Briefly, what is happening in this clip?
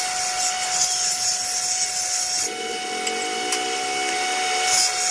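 Table saw ripping pine boards in a series of passes, its blade running steadily between cuts.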